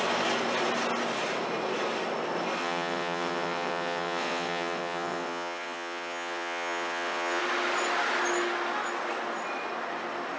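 Metrolink bilevel passenger coaches rolling past close by, with a steady rumble and clatter of steel wheels on the rails. A few faint high squeals come through around the middle.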